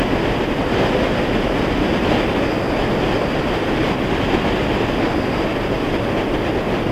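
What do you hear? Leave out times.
Steady rush of wind and road noise with the engine of a Honda VFR800 motorcycle cruising at a constant speed, heard from a camera on the bike.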